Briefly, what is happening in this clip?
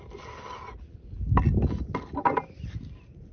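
Knife cutting through a raw salmon steak on a wooden cutting board.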